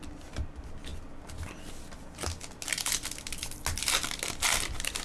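Foil wrapper of a trading-card pack crinkling and tearing as it is ripped open by hand: light scattered crinkles at first, then busier tearing and crackling from about halfway through.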